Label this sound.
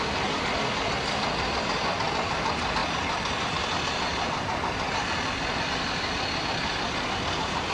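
diesel locomotive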